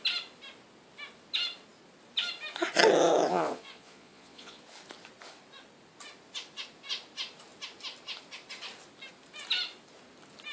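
English bulldog puppy grunting and snuffling in short quick breaths as it wrestles on its back, with a louder, longer grunt about two and a half to three and a half seconds in.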